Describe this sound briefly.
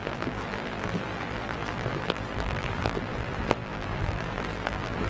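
Steady winter rain falling, an even hiss with scattered sharp drip clicks, a few of them louder.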